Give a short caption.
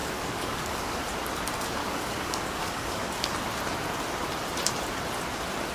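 Steady rain falling, a continuous faint hiss with scattered single drops ticking sharply.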